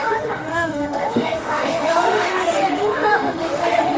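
Overlapping chatter of many children talking at once, with no single voice standing out. A low steady hum runs underneath, and there is one short click about one and a half seconds in.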